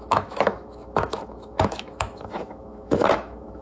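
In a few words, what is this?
pop-it toy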